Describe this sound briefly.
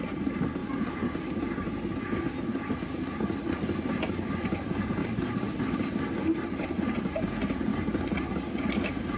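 4-inch scale miniature steam traction engine on the move, heard up close from the driver's seat: a steady mechanical rumble of its engine and running gear.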